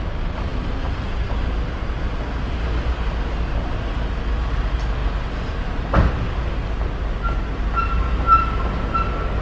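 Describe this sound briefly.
Outdoor city-street background noise: a steady low rumble with a haze of distant traffic.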